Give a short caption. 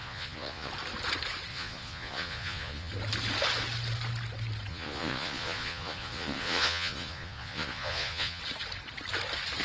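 Rubber boots wading through a shallow creek, the water sloshing and splashing with each step.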